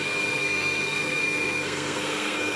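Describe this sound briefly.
Dreame Bot L10 Pro robot vacuum's suction fan whining steadily.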